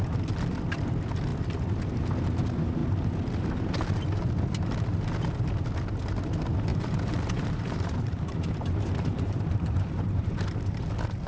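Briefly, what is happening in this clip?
Volkswagen 1.9 turbodiesel car heard from inside the cabin, driving steadily on a gravel road: a low engine drone under tyre and road noise, with frequent small clicks of gravel striking the car.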